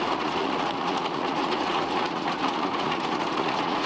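Heavy rain falling steadily outdoors, a dense even hiss with scattered drop splashes.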